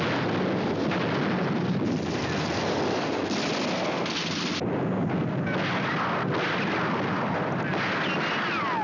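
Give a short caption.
Film-soundtrack battle noise: dense, continuous gunfire and explosions, with a few falling whistles cutting through.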